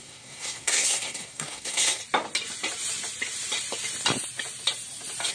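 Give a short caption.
Chicken pieces sizzling in hot oil in a black wok, with a long metal spatula scraping and clanking against the wok in quick, irregular strokes as they are stirred.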